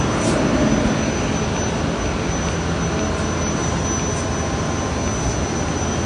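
Steady low mechanical hum of factory machinery, with a thin constant high whine over it.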